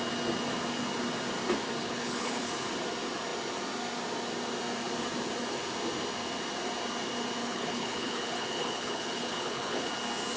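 Fukui Railway type 770 tram heard from inside the cab while running along street track: a steady mechanical hum with a thin constant high whine. There is a single light knock about a second in and a brief hiss near the end.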